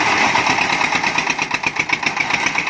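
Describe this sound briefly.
Engine-driven mobile corn mill running loud with a fast, steady pulsing.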